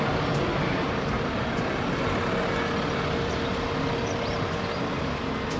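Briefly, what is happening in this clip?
Single-decker city bus driving along a street and pulling away, its running engine and tyres giving a steady noise with a steady whine over it, amid street traffic.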